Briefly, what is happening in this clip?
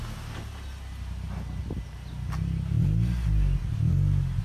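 Mitsubishi Lancer sedan's engine revving as the car drives past and pulls away, rising and falling in several surges.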